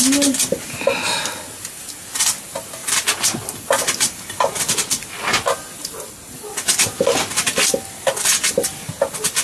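Knife cutting into a firm green vegetable held in the hand: an irregular series of short, sharp cutting clicks and crunches.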